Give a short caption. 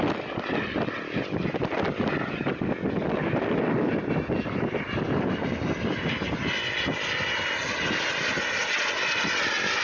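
Radio-controlled model jet flying, its engine a loud, steady rush and whine whose pitch sweeps up and down as it passes.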